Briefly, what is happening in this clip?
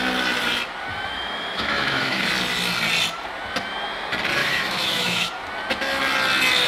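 Lagler Flip edger with a diamond-insert milling attachment spinning at about 3,800 rpm, milling a wood floor: a motor whine that wavers in pitch.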